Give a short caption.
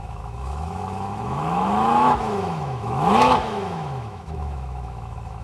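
BMW M6 Competition Pack's 4.4-litre twin-turbo V8 idling steadily and blipped on the throttle several times, mostly in quick pairs, each rev rising and dropping straight back to idle.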